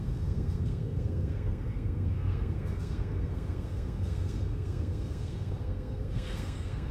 Le Chaudron, Colombelles, France - Le Chaudron
Reverb of "Le Chaudron", an old cooling tower, last trace of the SMN.
The Société Métallurgique de Normandie (Metallurgic Company of Normandy), or SMN was a steel mill in Caen (Colombelles), Normandy. It opened in 1912 and closed in 1993
Zoom H4 in the center of the tower, people inside scraping the ground, some wind, birds and bulldozer outside.